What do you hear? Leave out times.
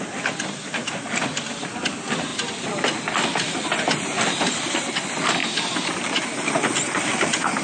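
Narrow-gauge class 764 steam tank locomotive moving slowly past close by. Steam hisses out low at its cylinders, with scattered clanks and knocks from the running gear.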